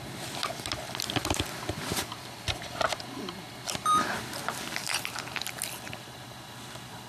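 A dog's mouth clicking and smacking close to the microphone: a string of sharp, uneven wet clicks over about five seconds, with a brief faint beep about three and a half seconds in.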